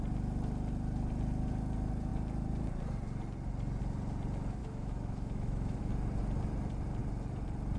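Royal Enfield Classic 350's single-cylinder engine running with a steady low beat; its note changes about two and a half seconds in.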